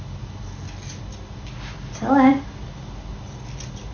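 Curved grooming scissors snipping a dog's face fur, a few faint snips. About two seconds in comes a brief low vocal sound, like a hum, which is the loudest thing.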